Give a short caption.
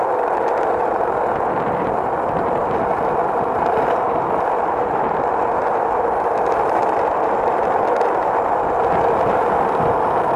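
Skateboard wheels rolling steadily over asphalt, a constant rolling noise with no break.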